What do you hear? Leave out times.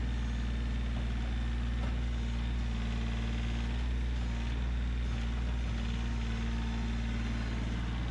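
Kioti CK3510 compact tractor's three-cylinder diesel engine running steadily while its front loader works.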